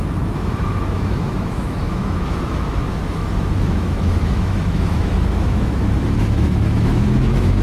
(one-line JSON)
{"title": "Botanique, Rue Royale, Saint-Josse-ten-Noode, Belgium - Trains passing beside the Botanique", "date": "2013-06-19 17:58:00", "description": "The sound of the trains passing closely by, standing under the leaves in the Botanique.", "latitude": "50.86", "longitude": "4.36", "altitude": "25", "timezone": "Europe/Brussels"}